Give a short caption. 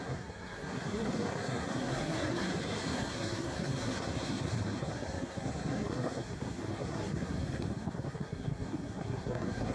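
Surf breaking and washing up a sandy beach, with wind buffeting the microphone.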